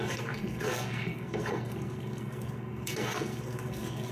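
Wet squelching and scraping of spaghetti noodles being stirred and tossed into tomato sauce in a pot, in several short strokes about a second apart. A steady low hum runs underneath.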